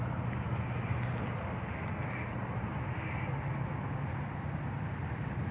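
A steady low mechanical hum under outdoor background noise.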